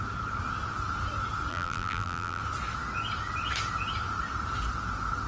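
Brood X periodical cicadas singing in chorus, a steady unbroken drone, with a few short bird chirps about two and a half to three and a half seconds in.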